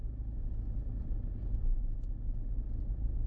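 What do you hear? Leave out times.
Car being driven.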